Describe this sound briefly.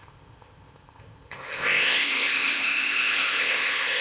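Electric drill spinning a swaging tool into the annealed end of a copper pipe to expand it.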